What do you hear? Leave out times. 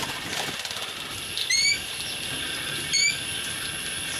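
Jungle babblers calling.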